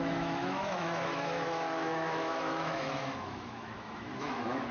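Engines of two off-road race buggies running hard as they race on a dirt track, their pitch rising and falling with the throttle. The sound dips briefly about three seconds in, then a burst of noise follows.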